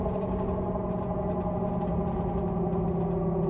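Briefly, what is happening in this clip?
Mercedes-Benz O 530 GL CapaCity articulated bus with a broken differential.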